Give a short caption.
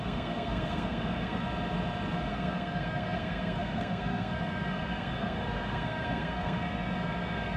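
Monarch 10EE lathe's drive running with a steady, many-toned whine; the owner thinks this noisy machine has a bad bearing somewhere.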